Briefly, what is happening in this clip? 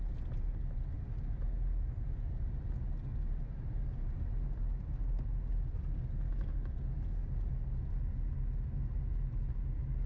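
Steady low rumble of a pickup truck driving on a snow-covered road, heard from inside the cab: engine and tyre noise.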